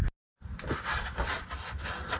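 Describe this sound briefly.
Wrench working a stuck brass drain plug on a gas tank.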